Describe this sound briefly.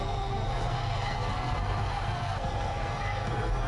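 CNC milling machine running a drilling cycle, a small drill in the spindle boring holes in a soft metal workpiece. There is a steady whine held at one pitch over a low hum.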